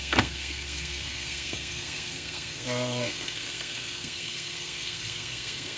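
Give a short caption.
Diced raw chicken sizzling steadily in butter and sesame oil in a nonstick skillet.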